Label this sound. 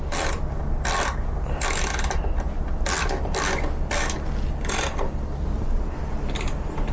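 ratchet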